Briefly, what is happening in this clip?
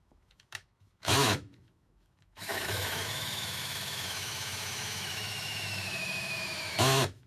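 Cordless drill driving a hole saw through the bus's wooden plank floor, run in stop-start bursts.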